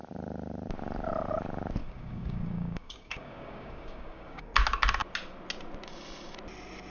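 Taps and clicks like computer keyboard typing, then a rushing hiss near the end as a long-nosed utility lighter is lit.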